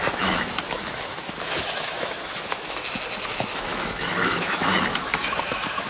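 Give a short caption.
Horse's hooves clip-clopping on hard, stony ground as the horse is ridden away at a gallop.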